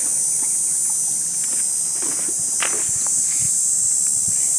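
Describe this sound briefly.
Steady high-pitched insect chorus, with a few soft scuffs from horses shifting their hooves on the gravel.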